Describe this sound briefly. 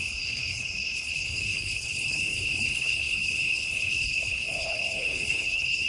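Steady night chorus of crickets and other insects.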